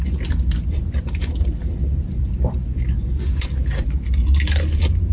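A plastic fork clicking and scraping against a clear plastic salad bowl as lettuce is picked up, then crisp lettuce crunching as a forkful is bitten and chewed near the end.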